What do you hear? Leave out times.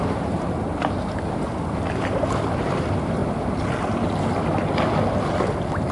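Steady low drone of ship engines across the water, from a general cargo ship and the two tugboats escorting it, with wind on the microphone and a few light ticks.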